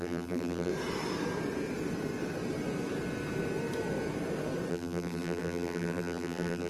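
Steady, loud low rumble of running machinery, with a faint high hum above it and no distinct knocks or events.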